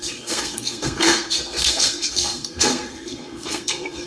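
A person eating seafood boil close to the microphone: chewing, lip smacks and short wet clicks scattered through the few seconds, over a faint steady hum.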